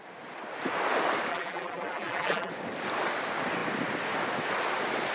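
Ocean waves surging and washing, fading in over the first second and then rising and falling in slow swells of rushing water.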